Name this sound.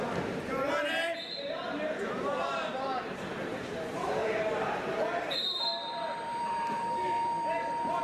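buzzer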